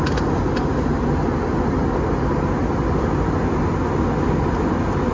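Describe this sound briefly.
Steady cabin noise of an airliner in flight: an even rumble of engines and airflow with a faint steady whine above it and a few faint clicks.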